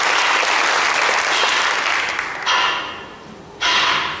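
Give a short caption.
Theatre audience applauding.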